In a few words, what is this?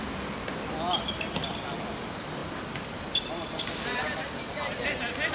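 football players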